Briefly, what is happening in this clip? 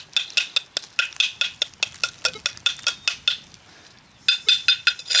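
Metal digging tool scraping and tapping at an iron railway spike to knock the soil off it: three bursts of quick strokes with a ringing metallic edge.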